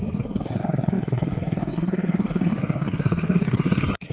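A motorcycle engine running at low speed with a fast, even pulsing beat, growing slightly louder, then cut off abruptly about four seconds in.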